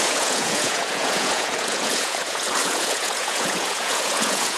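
Water splashing and rushing as legs wade through a shallow river current, a loud, steady wash of noise.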